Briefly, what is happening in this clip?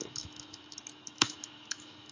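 Sparse, irregular keystrokes and clicks on a computer keyboard and mouse while code is edited.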